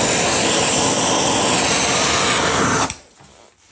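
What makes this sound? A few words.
torch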